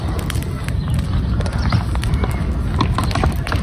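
Burning dry grass crackling, with scattered sharp snaps that come thickest about three seconds in, over a low steady rumble.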